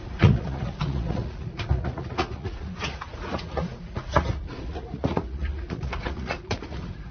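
Irregular scuffs and knocks of someone moving through a narrow rock-cut tunnel, over low rumbling handling noise.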